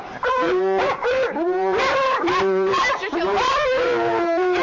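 Several coonhounds bawling and baying over one another in long drawn-out howling notes, at quarry held in a wire cage trap.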